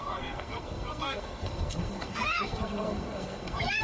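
Children's high-pitched shouts on a football pitch: one call about two and a half seconds in and another starting near the end, over steady low background noise.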